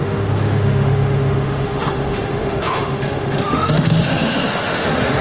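John Deere ProGator 2020A utility vehicle running steadily, its new transmission input shaft bearing sounding good. About four seconds in the sound gets louder and noisier.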